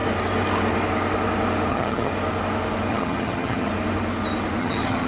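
A distant engine running with a steady low drone. A few short bird chirps, each falling in pitch, come near the end.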